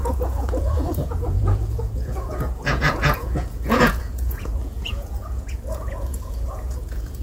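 Month-old ducklings calling as they peck at cucumber pieces, with the most prominent calls about two and a half and three and a half seconds in, over a low steady rumble.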